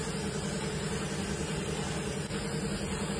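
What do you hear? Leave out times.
Gravity-feed air spray gun hissing steadily as it sprays tile glaze, over a steady low machine hum.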